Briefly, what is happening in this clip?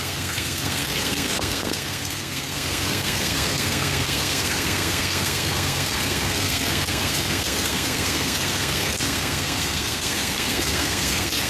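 Heavy rain pouring steadily, a dense hiss with the patter of many individual drops striking the ground and walls.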